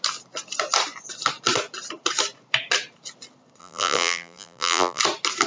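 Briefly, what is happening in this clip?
A deck of oracle cards being shuffled by hand: bursts of rapid clicking as the cards slide and slap together, broken by short pauses.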